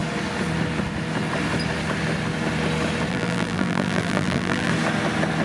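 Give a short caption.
Caterpillar bulldozer's diesel engine running steadily as the dozer works.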